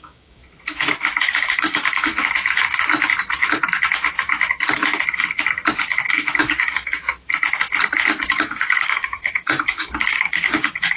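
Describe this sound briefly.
Fast typing on an Imperion Trooper 7 mechanical keyboard with clicky Otemu blue switches: a rapid, dense clatter of sharp key clicks.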